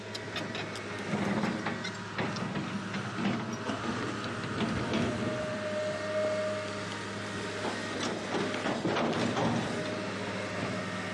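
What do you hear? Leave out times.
Small electric motors and plastic gears of a toy excavator whirring steadily as the arm and bucket move, with a held whine that stops and starts.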